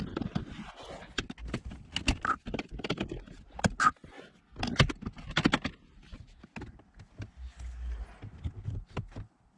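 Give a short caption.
Irregular clicks, knocks and rattles of hard plastic car-interior trim being handled and worked loose around the centre console.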